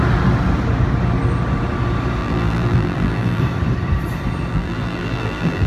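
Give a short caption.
New Jersey Transit PL42AC diesel-electric locomotive sounding its multi-note horn in the grade-crossing pattern: long, long, short.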